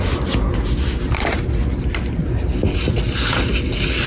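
Hardcover book being opened and its pages handled: faint paper rustling with a few soft clicks.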